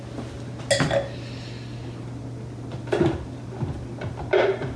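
A few short, sharp knocks and clicks as a wine glass is set down on a stone countertop and a blender jar's lid is handled. The loudest knock comes about four and a half seconds in.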